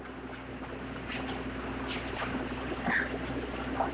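Steady low mains hum and hiss of a lecture-hall cassette recording between sentences, slowly rising in level, with a few faint clicks.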